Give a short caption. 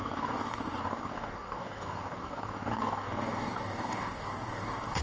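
A vehicle's engine running as it drives a rough off-road track.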